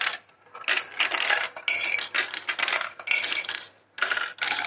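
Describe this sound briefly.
Glass marbles rolling and clattering through a plastic marble run: spinning around funnels, dropping through tubes and clicking against the plastic track pieces.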